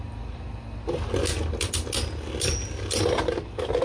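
Beyblade Burst tops (Cyclone Ragnaruk and Ultimate Valkyrie) spinning in a plastic Beyblade stadium, with a steady low whirr. From about a second in come sharp, irregular clicks as the tops clash with each other and knock against the stadium wall. The tail-launched Ultimate Valkyrie is running low on stamina.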